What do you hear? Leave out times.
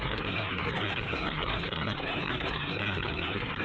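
A race boat's Chevrolet engine running steadily on board at an even, held-back throttle, over a constant rush of wind and water. The engine is being kept at reduced speed because of an oil pressure problem.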